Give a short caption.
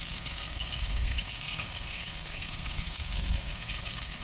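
Tap water running steadily into a bathroom sink.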